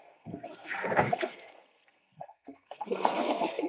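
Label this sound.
paddle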